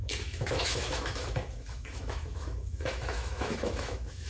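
Paper and cardboard packaging rustling and crinkling as it is handled, with scattered light taps and scrapes over a low steady hum.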